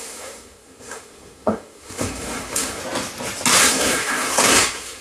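Cardboard shipping box and its packing being handled: a few light knocks, then two louder scraping rustles about three and a half and four and a half seconds in, the second the loudest.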